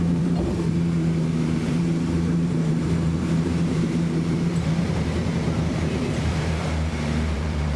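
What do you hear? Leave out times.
A de Havilland Twin Otter's two PT6A turboprop engines and propellers droning loudly inside the cabin.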